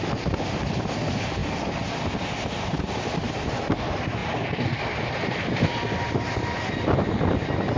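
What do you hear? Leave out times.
Passenger train running at speed, heard with the microphone held out of the open window.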